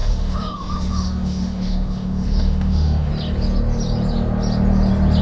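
Small birds chirping over and over in quick short notes, with one short wavering call a little under half a second in, over a steady low hum.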